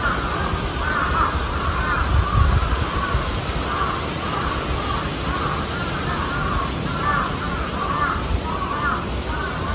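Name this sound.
birds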